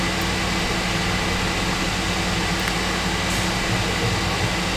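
A steady hum and hiss of a fan running, even throughout.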